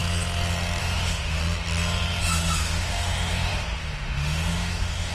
two workers operating a weed-whacker, removing dense bushes from a concrete water canal. (Roland r-07)
województwo wielkopolskie, Polska, 22 October, 11:38